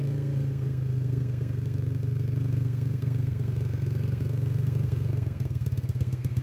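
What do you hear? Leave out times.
Honda Vario 150 scooter's single-cylinder engine, bored up to a 59 mm piston, running through a CLD Racing C3 round aftermarket silencer with a half baffle.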